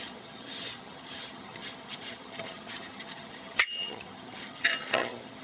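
Paper towel held in metal tongs wiping seasoning oil across a rolled-steel griddle top, a soft continuous rubbing over a steady low hum. About four seconds in the metal tongs strike the griddle with one sharp clink that rings briefly.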